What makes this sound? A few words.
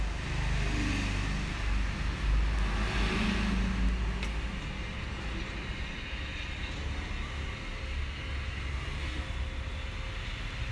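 background rumble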